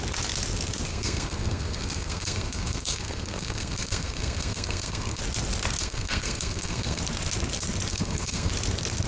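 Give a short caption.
Fire crackling: irregular sharp pops over a steady low rumble.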